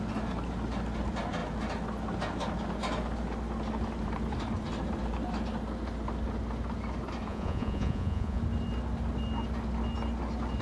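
Diesel engines of earthmoving machinery (bulldozer and dump trucks) running steadily, with scattered clanks and knocks. About two-thirds of the way in, a reversing alarm starts beeping, about two beeps a second.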